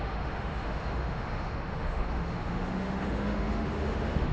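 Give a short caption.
City ambience: a steady low rumble of distant traffic.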